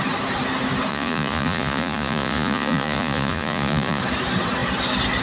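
Steady engine and tyre noise of a vehicle cruising at highway speed, heard from inside the cab, with a constant low hum and a brief hiss about four and a half seconds in.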